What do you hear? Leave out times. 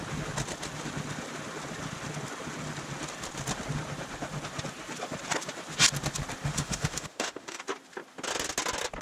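A shop machine runs with a steady low hum, overlaid with noise and scattered sharp clicks and knocks.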